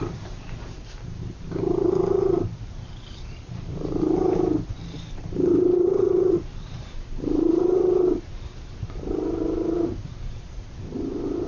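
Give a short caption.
Domestic cat purring.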